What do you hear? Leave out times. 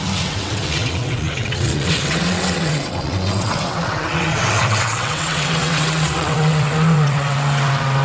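Rally car engine driven hard on a circuit, its pitch rising and falling with the throttle.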